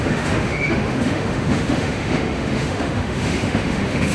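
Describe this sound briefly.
Freight train of tank cars and covered hoppers rolling past at steady speed: a continuous rumble of steel wheels on rail with a rhythmic clickety-clack.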